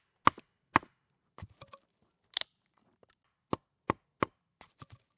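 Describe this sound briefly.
Batoning: a wooden baton knocking on the spine of a fixed-blade bushcraft knife (Buck Selkirk), driving the blade through a thin stick laid on a stump.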